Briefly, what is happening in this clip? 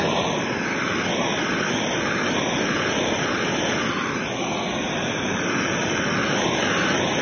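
A heat tool blowing a steady, loud rushing hiss onto a solder-seal ring terminal, with a whooshing that repeatedly rises and falls. It is shrinking the connector's tubing and melting its solder ring onto the wire.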